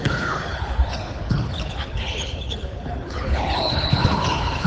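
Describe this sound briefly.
Indoor volleyball play in a large gym: players calling out, a few sharp thuds of the ball being struck, and short squeals of sneakers on the court floor, all echoing in the hall.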